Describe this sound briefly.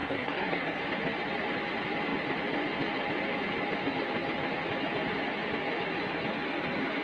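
Engine running steadily at idle: a dense, even drone with a faint steady whine.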